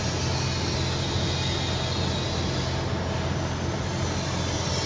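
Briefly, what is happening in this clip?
Automatic double-wire chain link fence machine running as it weaves diamond mesh.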